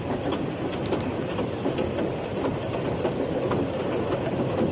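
Passenger train running, heard from inside the carriage: a steady rumble with the wheels clicking irregularly over rail joints.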